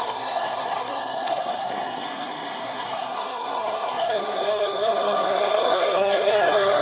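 Model Class 66 locomotive's ESU LokSound decoder playing the EMD two-stroke diesel engine sound through a small tablet speaker. The steady engine note grows louder, with new tones, about four seconds in.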